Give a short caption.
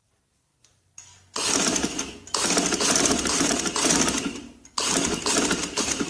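Household sewing machine stitching piping onto a neckline in two runs.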